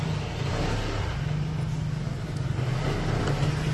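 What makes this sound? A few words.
motorcycle engine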